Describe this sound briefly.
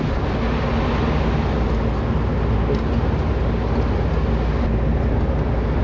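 Steady, loud drone of running machinery with a constant low hum, unbroken throughout.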